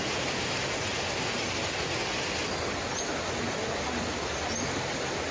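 Steady outdoor background hiss of a rural plantation, with two faint, short high chirps about two and a half and four and a half seconds in.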